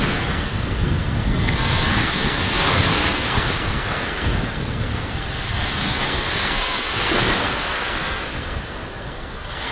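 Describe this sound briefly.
Small waves breaking and washing up a pebble-and-shell beach.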